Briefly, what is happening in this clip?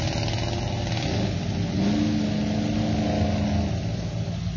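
Classic Holden sedans driving slowly past one after another, their engines giving a steady low rumble.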